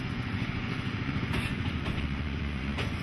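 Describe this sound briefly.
Y class diesel-electric locomotive's GM two-stroke diesel engine running under load as the train of passenger carriages passes, with wheels rumbling on the rails and a few clicks over rail joints.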